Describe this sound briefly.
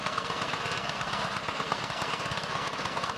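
Honda HRA215 self-propelled lawn mower's single-cylinder four-stroke engine running steadily just after starting.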